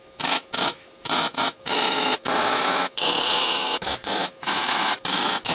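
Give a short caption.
MIG welding arc on steel square tubing: a string of short tack welds.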